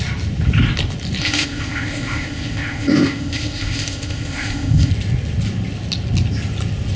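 A Tibetan mastiff puppy gnawing a birch log, its teeth scraping and clicking on the bark. One short, loud sound comes about halfway through.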